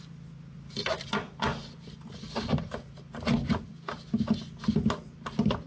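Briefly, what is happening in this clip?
Irregular clicks, knocks and rattles of hard plastic as a hand works the fog light assembly loose at the back of its housing in a truck's wheel well.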